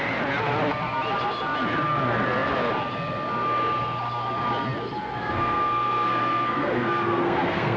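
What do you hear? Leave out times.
CB radio receiving on channel 6 (27.025 MHz) during skip: a jumble of distant voices talking over one another through static, none of them clear.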